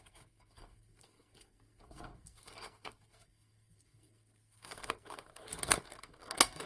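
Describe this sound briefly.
Clear plastic blister tray crinkling and clicking under hands as ties holding action figures in it are worked loose. The crackling is irregular.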